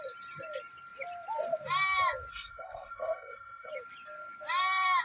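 A goat bleating three times: loud, quavering calls about half a second each, roughly two and a half seconds apart.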